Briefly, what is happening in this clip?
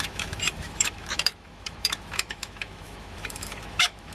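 Hand wrench clicking and clinking against metal in short, irregular strokes as a bolt on the CAT C15 engine's fan-belt drive is snugged up, over a steady low rumble.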